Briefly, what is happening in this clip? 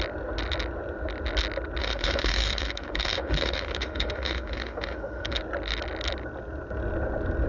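Ride noise from a camera mounted on a moving bicycle: a steady low rumble of wind on the microphone, with rattles and a few sharper knocks as the bike rolls over the uneven road surface.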